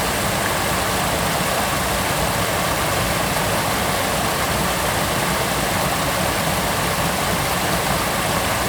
茅埔坑溪生態公園, Nantou County - Stream
Stream
Zoom H2n MS+XY